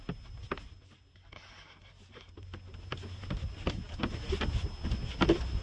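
Footsteps climbing wooden stairs, a series of knocks on the treads. Wind rumbles on the microphone, growing stronger in the second half.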